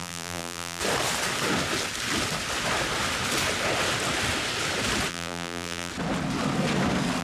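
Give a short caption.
Large plastic tarps rustling and crinkling as they are dragged and pulled off wooden raised beds, a continuous scraping rustle with sharper crackles here and there.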